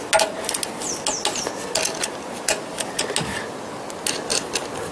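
Click-type torque wrench on the camshaft bearing-cap bolts of a Toyota VVT-i cylinder head: a string of irregular sharp clicks and metal taps as each bolt is rechecked and the wrench clicks at its set torque, about 15 N·m. Two short falling whistles sound about a second in.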